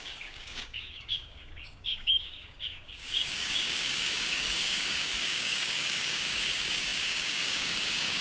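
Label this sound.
birds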